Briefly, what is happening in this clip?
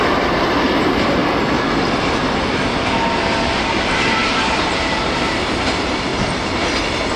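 Freight train of Koki container flatcars running past at speed behind an electric locomotive.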